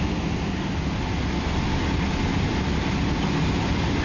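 Steady, loud low rumble in the passenger cabin of a Boeing 777-300ER on the ground: its GE90 engines and air systems running, with no distinct events.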